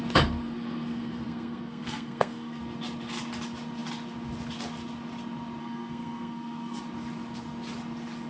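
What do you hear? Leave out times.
Light clicks and knocks from a plastic gear lube bottle and parts being handled on a wooden bench.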